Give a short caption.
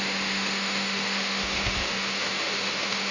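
Ozito cordless drill spinning a Timemore C3 hand coffee grinder to grind coffee beans: a steady motor whine with grinding noise.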